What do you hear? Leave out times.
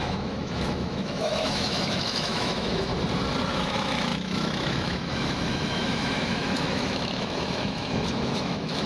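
Car driving along a street, heard from inside the cabin: steady engine and road noise with surrounding traffic.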